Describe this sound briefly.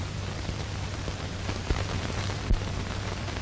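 Hiss and crackle of an old optical film soundtrack over a low hum, with a few sharp pops.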